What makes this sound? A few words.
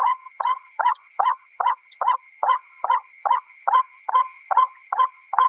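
bird call playback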